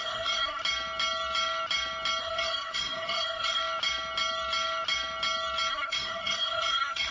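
Small brass bell rung rapidly by its rope clapper: evenly spaced clangs, about three a second, each leaving a clear ringing tone that carries into the next strike.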